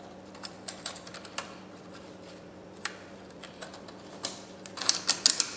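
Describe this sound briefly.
Small plastic clicks and taps from hands fitting parts and cable connectors into an opened HP Pavilion laptop's chassis.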